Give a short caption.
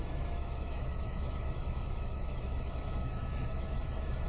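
Helicopter engine and rotor noise heard from inside the cabin in flight: a steady low rumble with a faint, even whine over it.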